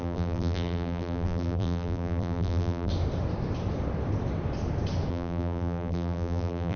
Valenciennes, France - Sewers, underground waterfall
Into the Valenciennes sewers, distant recording of an underground waterfall. Just near the waterfall, you can't hear you screaming as it's very noisy !